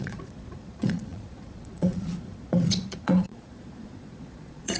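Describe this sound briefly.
Cooking sounds from a pan of instant ramen in broth being stirred with a wooden spatula.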